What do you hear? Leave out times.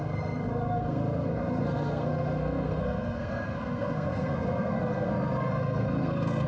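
Steady street noise dominated by traffic, a continuous low rumble with no single event standing out.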